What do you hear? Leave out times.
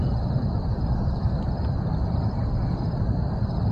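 Insects, crickets or the like, chirping steadily in a constant high-pitched drone, over a steady low rumble.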